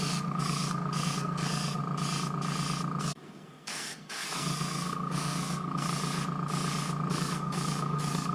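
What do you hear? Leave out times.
Airbrush spraying paint in short, rapid bursts of hiss as the trigger is worked, over the steady hum of a small airbrush compressor.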